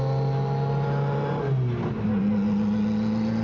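Built, turbocharged 4G63 four-cylinder of a Mitsubishi Evo 8 drag car, heard from inside the cabin as it drives. The engine note climbs slowly, dips about one and a half seconds in as at an upshift, then holds and starts to climb again.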